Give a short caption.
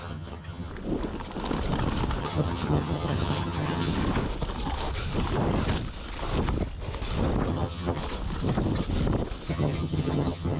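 Mountain bike ridden fast along a dirt forest trail: wind rushing over the handlebar-height camera microphone, with the tyres rolling over dirt and roots and the bike rattling and knocking over bumps.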